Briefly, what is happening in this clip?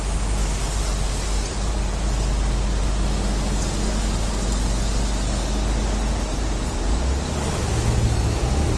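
Steady road-traffic noise from a busy multi-lane street.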